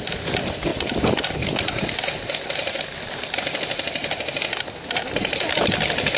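Airsoft electric guns firing: scattered sharp single shots, then from about halfway a long rapid full-auto rattle of gearbox cycling and shots.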